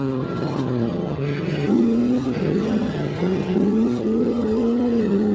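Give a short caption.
Dirt bike engine ridden hard off-road, its pitch climbing and dropping again and again with throttle and gear changes.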